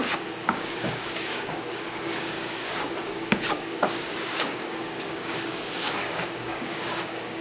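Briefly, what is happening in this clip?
Steel drywall knife scraping across wet joint compound on a ceiling in many short, irregular strokes with occasional sharp ticks, slicking out lines and dips in a thick bed coat. A steady low hum runs underneath.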